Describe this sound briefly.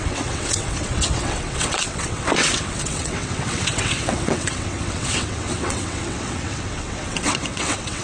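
Ripe jackfruit being pried apart by hand along a knife cut in its rind.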